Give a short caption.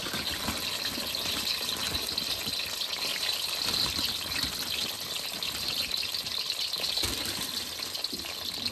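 Frozen tater tots sizzling loudly in hot frying oil.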